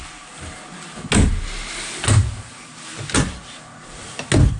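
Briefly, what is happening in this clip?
Cabinet and closet doors being opened and shut by hand, about a dozen sharp knocks and latch clicks at irregular intervals, some with a dull thud.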